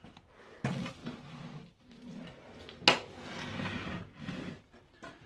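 3/4-inch plywood cabinet panels being handled and fitted together on a wooden workbench: irregular scraping, shuffling and knocking of wood on wood, with one sharp knock a little over two and a half seconds in.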